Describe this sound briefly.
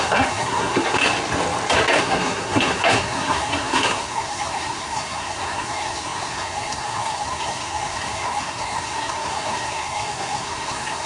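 Bosch Serie 8 front-loading washing machine during a wash: a steady hum while the drum rests.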